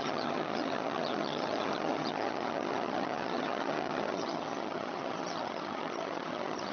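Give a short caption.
Steady roar of breaking surf, with faint short high chirps scattered through.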